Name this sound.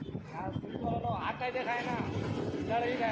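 voice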